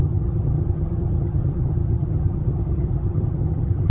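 Semi truck's diesel engine and road noise, a steady low rumble with a faint steady hum, heard from inside the cab while the truck drives slowly along a snow-covered street.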